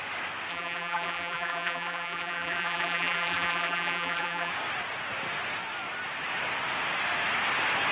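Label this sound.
noise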